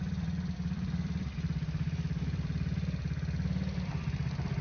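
Small youth ATV's engine running steadily, a low, rapid even pulsing.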